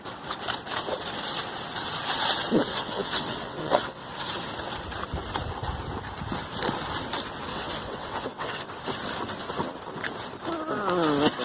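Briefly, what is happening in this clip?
Weimaraner puppies tussling on straw: soft rustling and scuffling.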